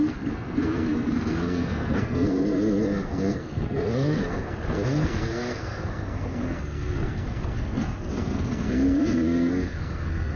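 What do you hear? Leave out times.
Dirt bike engine being ridden hard, revving up and dropping back again and again as the rider accelerates and backs off between corners.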